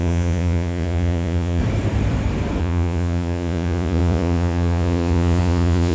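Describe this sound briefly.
City street traffic.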